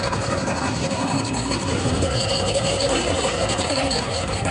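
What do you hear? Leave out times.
Wood Bros. steam traction engine running steadily under belt load, driving a shingle mill, with a fast even mechanical rhythm.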